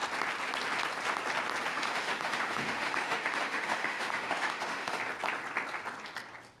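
Audience applauding, with the man at the lectern clapping along. The applause dies away about six and a half seconds in.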